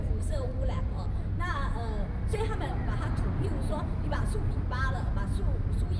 Freedom Plaza, Taipei City - Opposition to nuclear power
Famous writer, speech, Opposition to nuclear power
Binaural recordings
9 August 2013, ~21:00